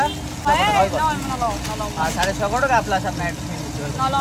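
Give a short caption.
People talking in short exchanges, over a steady low hum and rumble.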